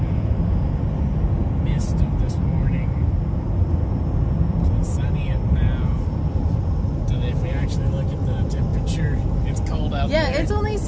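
Steady rumble of road and engine noise heard from inside a car cabin while driving at highway speed, with a few faint clicks.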